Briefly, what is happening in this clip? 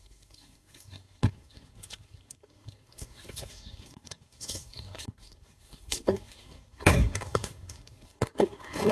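Eating sounds: utensils clinking and knocking irregularly against a plate or bowl.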